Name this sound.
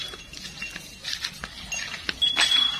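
bell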